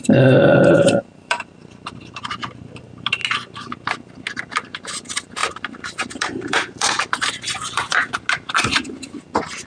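Plastic and resin 1/24 scale-model car parts clicking, tapping and scraping against each other as they are handled and test-fitted together. The clicks are light and irregular, and come thicker and louder in the second half.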